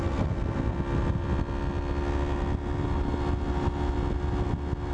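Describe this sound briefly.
Yamaha MT-03 motorcycle engine running hard at high road speed.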